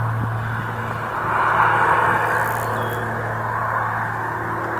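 Tecnam P2012 Traveller's twin six-cylinder Lycoming piston engines and propellers droning steadily at takeoff-climb power: a low steady hum with a rushing noise over it that swells about two seconds in.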